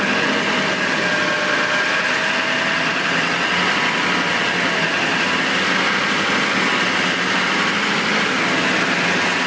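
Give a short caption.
Steady drivetrain and road noise from beneath a moving 2004 Chevrolet Silverado 2500HD, picked up at the spinning front driveshaft and transfer case, with a faint whine that drifts up and down in pitch as the road speed changes.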